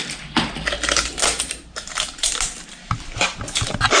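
Irregular light clicks and taps mixed with crinkly rustling, the sound of things being handled.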